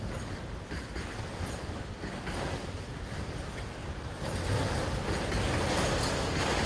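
Freight train of empty autorack cars rolling past, steel wheels rumbling and clattering on the rails, growing louder about four and a half seconds in.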